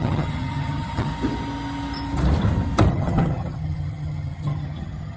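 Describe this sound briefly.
Rear-loader garbage truck's hydraulics running, a steady whine as the packer blade cycles, with clanks and thuds of carts being tipped and trash being compacted.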